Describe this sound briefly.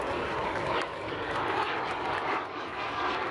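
Aircraft engine noise from a plane flying at an air show.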